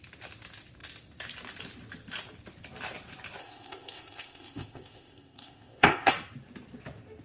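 A hockey card pack's foil wrapper crinkling as it is torn open and handled, a run of short rustles, with one louder, sharper rip or rustle about six seconds in.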